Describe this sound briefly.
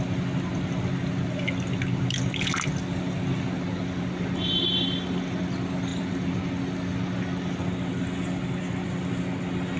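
A finger pressing and squishing soaked lumps of multani mitti (Fuller's earth clay) in a shallow bowl of water.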